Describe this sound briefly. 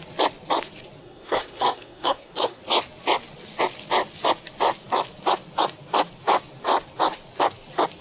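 A hedgehog crying.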